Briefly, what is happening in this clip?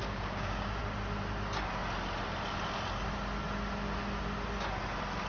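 Heavy wrecker's diesel engine running steadily as its boom and cable winch lift an overturned concrete mixer truck, the engine note shifting slightly a few times. Scattered short clanks and knocks.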